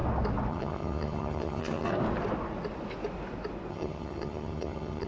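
Car turn-signal indicator ticking steadily inside the cabin, a little over two clicks a second, over faint engine and road hum. One sharper knock comes about two seconds in.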